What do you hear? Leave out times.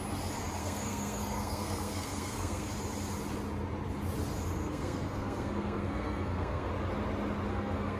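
Interior running noise of an MTR M-Train carriage in motion: a steady rumble with a constant low hum.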